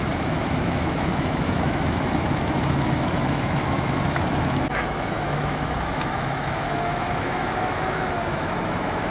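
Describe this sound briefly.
A Pierce fire engine's diesel idles with a short air-brake hiss.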